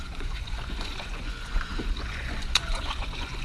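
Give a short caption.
Kayak paddling: paddle strokes and dripping water splashing against the boat, over a steady low rumble.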